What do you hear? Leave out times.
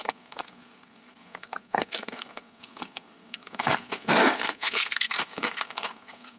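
Thin Bible pages rustling and flicking as they are turned by hand in short, irregular flurries while the reader leafs through to find a passage.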